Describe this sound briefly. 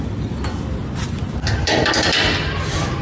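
Metal bar gate being pulled shut and its latch fastened with a padlock: a soft knock early.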